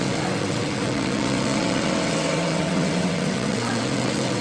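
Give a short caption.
Industrial sewing machine's electric motor humming steadily while the machine waits between seams, with a few faint handling sounds as fabric is positioned under the presser foot.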